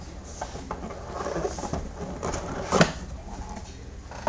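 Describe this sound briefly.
Plastic shrink-wrap being torn and crinkled off a cardboard trading-card box.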